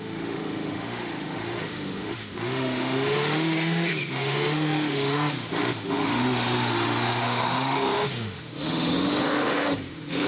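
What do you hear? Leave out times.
Off-road 4x4 jeep engines revving hard again and again, the pitch climbing and falling back, as the jeeps labour through deep mud ruts.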